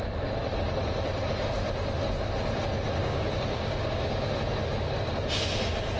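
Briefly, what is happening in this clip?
Volvo B9TL double-decker bus's diesel engine working hard at road speed, heard from inside the passenger cabin as a loud, steady low drone.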